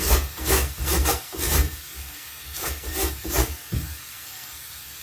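Rhythmic scraping strokes of a kitchen utensil against a cutting board, two to three a second, stopping about four seconds in.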